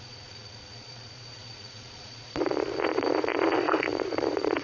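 A faint steady hum on the aircraft radio feed, then about two and a half seconds in a radio transmission keys in with a click and a burst of garbled, broken-up radio audio runs on to the end.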